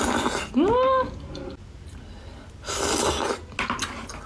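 Eating sounds over a bowl of hot spicy ramen: breathy blowing on a spoonful of hot soup, a brief voiced "mm" that rises and falls in pitch about a second in, another breathy burst about three seconds in, then a few light clicks of wooden chopsticks against the bowl.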